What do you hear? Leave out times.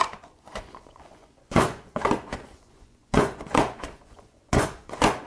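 Pampered Chef mandoline slicer pumped up and down to julienne a carrot: a few scattered clicks.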